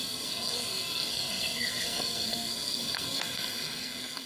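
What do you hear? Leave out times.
Insects calling steadily in a high, finely pulsing chorus.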